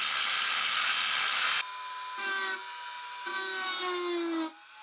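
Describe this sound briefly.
Lathe-mounted angle grinder running with its abrasive disc grinding the welded-on end of a gas-turbine blade, a steady harsh hiss.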